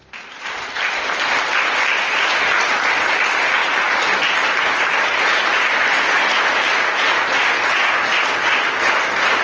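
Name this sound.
audience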